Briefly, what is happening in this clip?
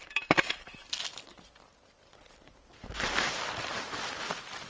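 Snow crunching and crackling underfoot.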